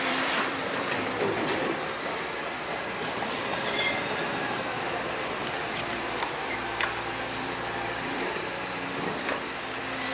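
Liebherr R926 compact excavator running steadily as its tiltrotator bucket scrapes along a dirt and stone slope, with scattered sharp clicks from stones. Its engine and hydraulic note changes about two-thirds of the way through as the arm works.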